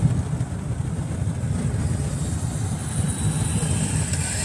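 A car driving, with wind and road noise heard from inside the cabin: an uneven low rumble of wind buffeting the microphone, joined by a higher hiss after about three seconds.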